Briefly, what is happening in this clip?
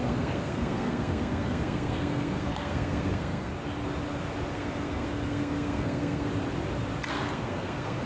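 Steady ballpark crowd chatter with a low steady hum.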